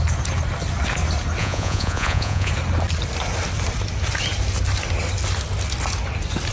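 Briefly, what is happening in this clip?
Barefoot footsteps of several people walking on wet mud, a run of irregular soft steps over a steady low rumble.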